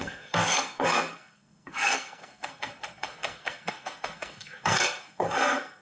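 Chef's knife rock-chopping parsley on a plastic cutting board: a fast run of light blade taps, about five a second, broken four times by louder scrapes of the knife against the board.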